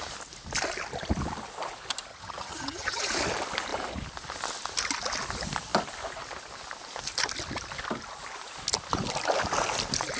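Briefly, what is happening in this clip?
Double-bladed paddle stroking a canoe along calm water.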